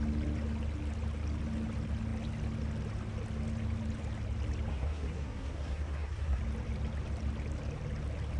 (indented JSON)
{
  "title": "water drain runoff, Austin TX",
  "date": "2010-03-25 06:53:00",
  "description": "small water drainage from a runoff channel",
  "latitude": "30.50",
  "longitude": "-97.78",
  "altitude": "249",
  "timezone": "Europe/Tallinn"
}